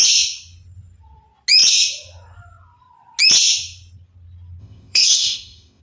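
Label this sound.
lovebird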